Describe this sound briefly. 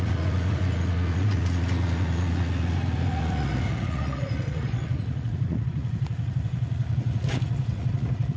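Small petrol scooter engine running steadily under way over rough ground.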